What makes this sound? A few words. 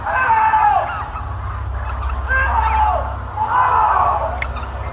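man shouting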